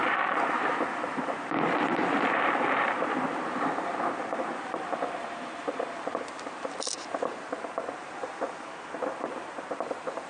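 Firecrackers and pyrotechnic bangs going off across a city: a dense crackle with a loud bang about one and a half seconds in, thinning to scattered pops, with a short hiss about halfway through.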